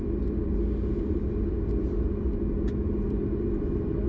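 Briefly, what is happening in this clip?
Steady, even rumble and hum of a Boeing 737 MAX 8's CFM LEAP-1B engines and airflow, heard inside the passenger cabin.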